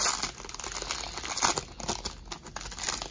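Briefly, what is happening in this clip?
Foil wrapper of a 1991 Pro Set PGA Tour card pack crinkling and crackling as it is torn open and peeled away from the cards.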